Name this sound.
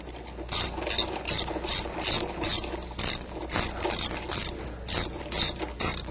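ratchet wrench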